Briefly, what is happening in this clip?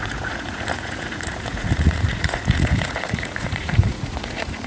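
Water poured from a metal pot in a steady stream into a collapsible cup of ground coffee, splashing and frothing as it fills to brew coffee.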